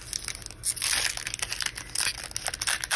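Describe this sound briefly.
Foil wrapper of a trading-card pack being torn open and crinkled by hand.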